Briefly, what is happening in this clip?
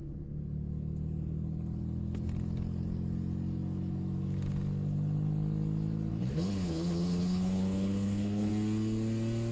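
Toyota Aygo engine heard from inside the cabin, loud through an exhaust that has lost its silencer, the car accelerating with the engine note slowly climbing.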